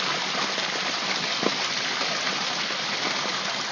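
Garden pond waterfall: water spilling down stacked stone ledges into the pond, a steady splashing rush.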